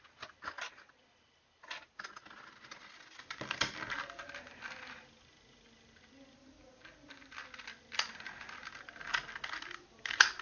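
Plastic 3x3 speedcube, a Dayan Alpha, turned and handled by hand: runs of quick plastic clicks and clacks as the layers rotate, with short pauses between.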